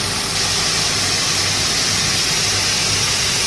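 A steady hiss with a low hum beneath it, unchanging throughout.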